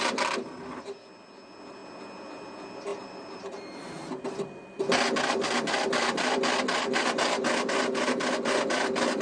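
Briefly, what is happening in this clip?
Index Everest-D V5 braille embosser embossing braille onto paper: a rapid, even hammering of the embossing head.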